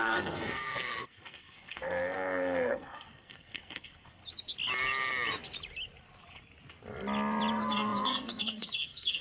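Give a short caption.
Young calves mooing, about eight short calls in all, each rising and falling in pitch.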